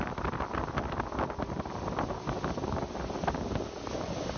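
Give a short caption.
Motorboat running at speed: wind buffeting the microphone and water rushing past the hull.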